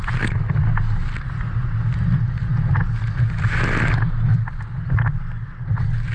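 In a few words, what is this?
boat hull splashing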